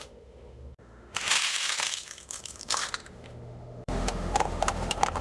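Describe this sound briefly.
Car tyre crushing a run of objects one after another: crumpling aluminium foil trays, a bag of crunchy snacks and plastic bottles.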